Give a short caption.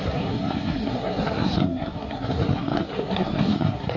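Plarail battery toy train running on plastic track, heard up close from a camera riding on it: a steady rattling whir from its motor and gears, with frequent clicks from the wheels over the rail joints.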